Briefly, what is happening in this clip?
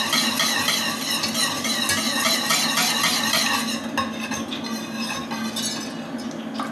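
Wire whisk stirring a thick roux-and-chicken-stock sauce in a stainless steel saucepan.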